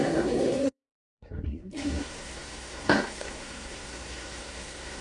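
The hymn's accompaniment holds its final chord, then cuts off abruptly about a second in. After a brief dead gap comes steady hiss from a microphone, with one short throat sound about three seconds in.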